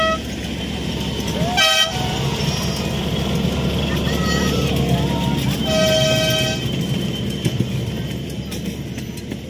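Miniature park railway train running past, its wheels rumbling on the rails, louder in the middle as the cars pass close by. The locomotive's horn gives three short toots: one at the start, a very brief one about two seconds in and a longer one about six seconds in.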